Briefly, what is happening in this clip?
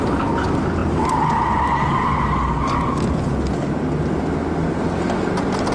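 Stock Ford Escort driven hard through an autocross course, heard from inside the cabin.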